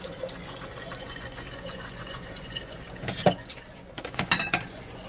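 Tap water running onto udon noodles in a stainless steel colander in the sink, rinsing the clumped noodles loose, with a few sharp knocks of the colander a little past halfway.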